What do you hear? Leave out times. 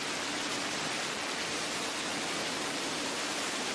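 Storch STOL aircraft's engine and propeller running steadily in flight, under heavy wind rush over a camera mounted outside on the wing strut.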